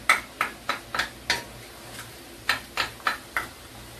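Wooden spatula stirring sauce in a wok, knocking against the pan about three times a second, in two runs with a short pause between them.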